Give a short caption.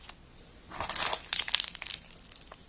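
Plastic and foil wrappers of individually wrapped chocolate bonbons crinkling as the candies are picked out of a cardboard box and handled. The crinkling comes in irregular bursts.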